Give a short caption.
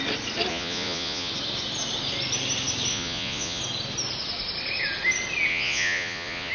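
Several birds singing.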